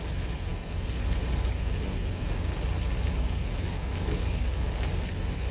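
Thin bottom round steaks sizzling in oil in a frying pan: a steady hiss with faint crackles and a low hum underneath.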